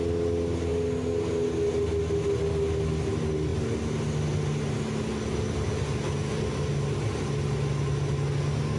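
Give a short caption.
Cabin sound of a Beech 76 Duchess light twin on final approach: its two four-cylinder Lycoming piston engines and the airflow run steadily under a constant wash of noise, with the engine tones shifting in pitch now and then.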